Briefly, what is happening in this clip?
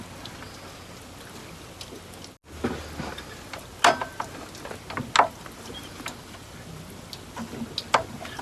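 Scattered light clicks and knocks.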